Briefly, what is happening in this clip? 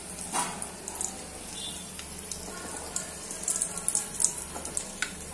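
Chicken kofta balls sizzling in hot oil in an aluminium kadai.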